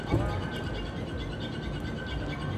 Grachtengordel-Zuid, Amsterdam, Niederlande - Herengracht Utrechtsestraat, Amsterdam - Amsterdam Light Festival.
Herengracht Utrechtsestraat, Amsterdam - Amsterdam Light Festival.
[Hi-MD-recorder Sony MZ-NH900, Beyerdynamic MCE 82]